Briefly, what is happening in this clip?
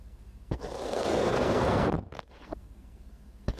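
Metal fork stabbed into and drawn through kinetic sand packed in a wooden box.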